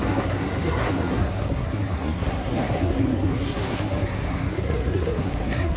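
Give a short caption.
Freight train of covered hopper wagons rolling past: steady low rumble of steel wheels on the rails, with scattered clicks and knocks from the wheels and running gear.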